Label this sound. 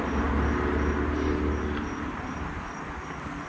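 insect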